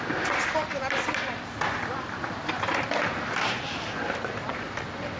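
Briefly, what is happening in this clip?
Skateboard wheels rolling on concrete, with repeated clacks and hard impacts from tails popping and boards landing.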